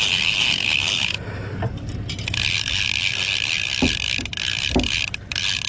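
Clicker of a conventional trolling reel buzzing steadily as line pays out, stopping for about a second near the start and then resuming, over the low rumble of the boat's Suzuki outboard at trolling speed.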